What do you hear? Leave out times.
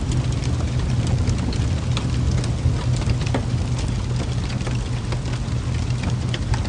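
Ambient crackling-fire sound: a steady low rumble with scattered sharp crackles and pops.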